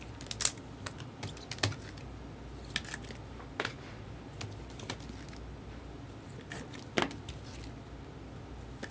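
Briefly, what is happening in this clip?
Computer keyboard typing: sparse, irregular clicks and taps.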